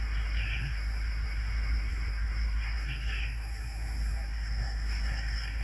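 Forest birds calling over a steady high insect drone and a low rumble. A group of three short, high notes comes back every two to three seconds. From about halfway, a lower short note repeats about twice a second.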